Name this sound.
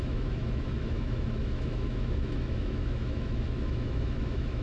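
train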